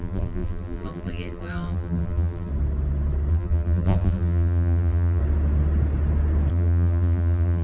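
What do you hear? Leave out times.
Car cabin noise while driving.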